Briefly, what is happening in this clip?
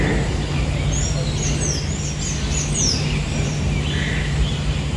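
Several birds calling in an aviary: short chirps and squawks scattered throughout.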